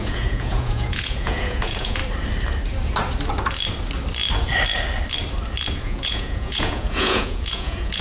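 Hand socket ratchet clicking as a bolt is turned, a few scattered clicks and then a steady rhythm of about three clicks a second.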